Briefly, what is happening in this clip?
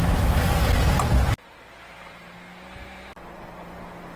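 Vehicle driving slowly on a rough forest track.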